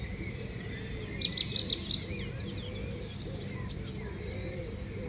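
Dawn chorus of several songbirds singing over faint background rumble, with a louder, fast trill of rapidly repeated high notes starting about three and a half seconds in and lasting about a second and a half.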